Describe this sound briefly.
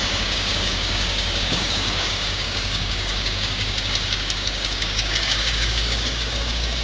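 A diesel-electric locomotive (BB200, EMD G8U6) runs at the head of a departing passenger train. A steady engine rumble blends with the rolling noise of the carriages as the train moves off along the line.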